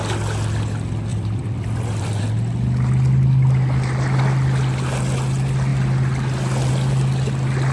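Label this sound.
lake waves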